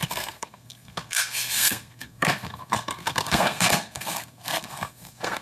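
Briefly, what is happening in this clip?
A DVD case being handled and turned over on a wooden floor: scratchy rustling and scraping, broken by several sharp clicks and knocks.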